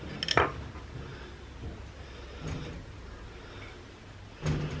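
Two brief knocks: a sharp one about half a second in and a duller one near the end, with faint handling noise between.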